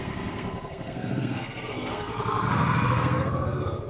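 A motor vehicle's engine running, growing louder to a peak about three seconds in, then fading.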